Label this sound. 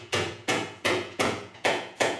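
hammer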